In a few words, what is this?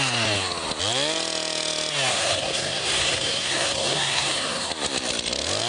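chainsaw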